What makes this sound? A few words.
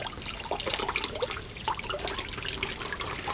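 water bubbles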